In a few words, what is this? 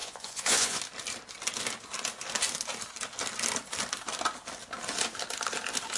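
plastic bag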